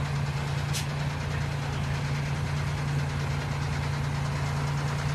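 An engine running steadily with an even low hum, with a brief hiss about half a second in.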